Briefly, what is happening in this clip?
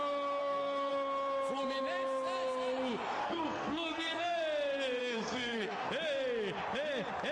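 Brazilian radio football commentator's goal call: a few shouted words.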